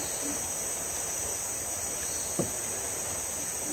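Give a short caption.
Steady, high-pitched drone of insects in the forest.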